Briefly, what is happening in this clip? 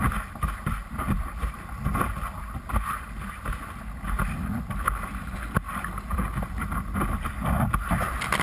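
Sea water splashing and rushing against a kayak's hull, with paddle strokes.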